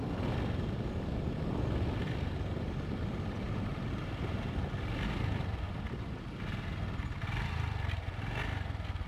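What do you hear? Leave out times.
Motorcycle engine running on the move, with rushing wind on the microphone. The engine note rises and falls several times as the rider changes speed.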